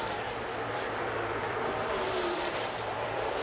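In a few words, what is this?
race car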